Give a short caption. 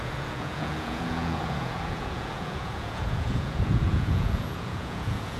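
Street traffic at an intersection: cars driving past in a steady rumble.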